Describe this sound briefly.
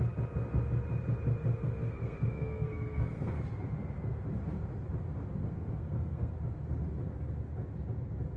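Seibu 2000-series electric train with field-chopper control running, heard from inside a motor car. There is a steady wheel-and-rail rumble and a few rail-joint knocks.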